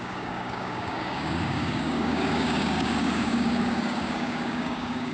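Lamborghini Gallardo V10 engine running under load as the car drives by and pulls away; the engine note steps up about one and a half seconds in, is loudest in the middle and eases off near the end.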